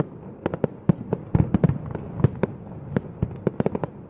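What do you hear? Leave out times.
Fireworks display.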